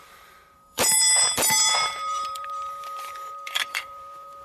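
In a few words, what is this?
pistol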